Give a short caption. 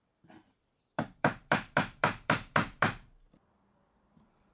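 Mallet striking a 15 mm mortise chisel, chopping into pine to square up drilled-out mortises.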